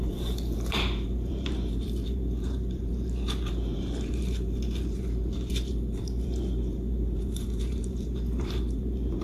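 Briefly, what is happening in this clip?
Wet crunching and crackling as fingers tear open a fish's stomach and pick through its contents on a wooden cutting board.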